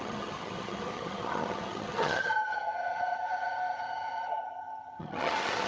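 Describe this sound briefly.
Steam locomotive 60163 Tornado, an A1 Pacific, sounds its whistle.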